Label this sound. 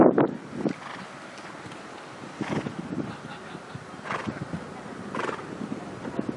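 horse hooves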